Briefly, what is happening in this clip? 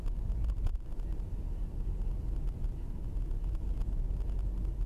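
Steady low rumble of engine and road noise inside a moving Mercedes-Benz car's cabin, picked up by a dashboard camera while cruising.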